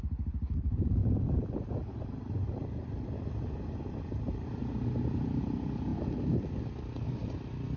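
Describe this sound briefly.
A 2013 Yamaha Frontrunner 700 side-by-side UTV engine runs as the machine is driven slowly around, its pitch rising and falling with the throttle.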